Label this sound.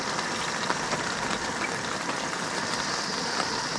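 rain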